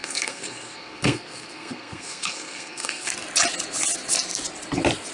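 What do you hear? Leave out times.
Trading cards and card packs being handled on a table: irregular sharp clicks, snaps and short rustles as packs are torn open and cards are slid and set down.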